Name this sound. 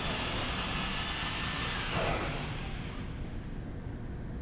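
potter's wheel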